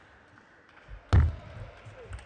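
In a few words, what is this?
table tennis ball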